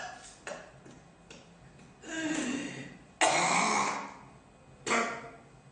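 A man coughing and clearing his throat: a few small hacks, then a longer one, then a harsh, loud cough that starts abruptly about three and a half seconds in, and one more after it.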